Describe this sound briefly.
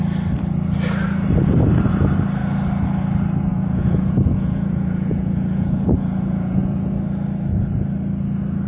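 A tank's diesel engine running with a steady low drone, with a few sharp knocks.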